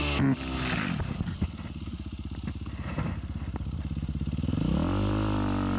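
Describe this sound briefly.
KTM 350 EXC-F's single-cylinder four-stroke engine on a forest trail, revving up and down in short bursts, with a few sharp knocks.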